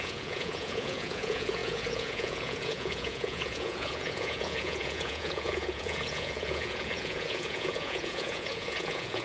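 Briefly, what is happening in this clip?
Water pouring steadily from a stone spout into a stone fountain trough and splashing into the pool.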